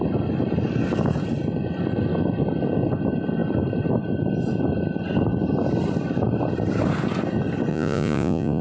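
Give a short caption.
Steady rumble of a car's engine and tyres on the road, heard from inside the cabin while driving, with a few brief louder swells.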